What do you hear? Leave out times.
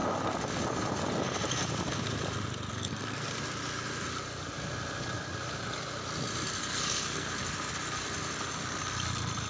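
Small motorcycle engine running while being ridden, its pitch shifting with the throttle.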